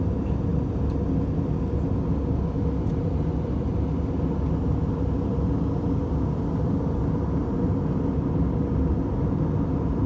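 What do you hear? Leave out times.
Airliner cabin noise in flight: a steady rush of jet engine and airflow noise with a few steady hum tones.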